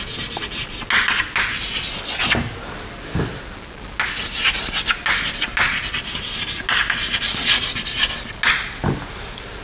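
Chalk writing on a chalkboard: faint scratching strokes and sharp little taps at irregular intervals as words are written.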